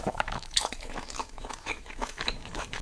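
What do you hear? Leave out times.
Close-up eating sounds: biting into and chewing large pan-fried stuffed buns, with many short sharp crackles and wet chewing.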